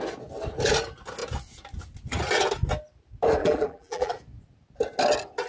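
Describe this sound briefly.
Metal cooking pots, lids and bowls clattering and clinking as they are picked up and stacked, in four bunches of knocks with brief metallic ringing.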